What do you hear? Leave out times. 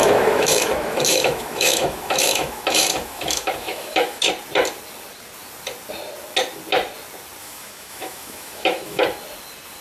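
Hand ratchet clicking in short irregular runs as the tie rod end nut is run down on a Corvette C6 rear knuckle.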